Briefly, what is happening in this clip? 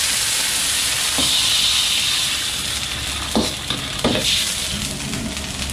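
Food sizzling in a carbon-steel wok, with a metal ladle stirring and now and then clanking against the wok over a steady low hum.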